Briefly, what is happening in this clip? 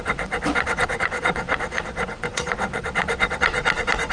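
Small hand file scraping back and forth on a threaded steel chamber sleeve clamped in a vise. A few separate scrapes come first.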